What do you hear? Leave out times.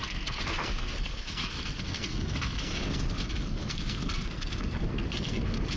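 Mountain bike riding fast down a rocky trail: a continuous rattle and clatter of tyres, chain and frame over stones.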